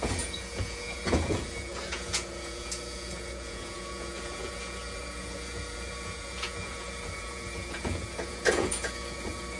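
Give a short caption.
Dialysis machine running with a steady mechanical hum and a thin high whine. Scattered sharp clicks and knocks come from its tubing and panels being handled.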